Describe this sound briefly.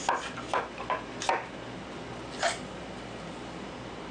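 Screwdrivers being set one after another into the holes of a wooden storage rack, making irregular sharp clacks of plastic handles and clinks of steel shafts against the board and each other.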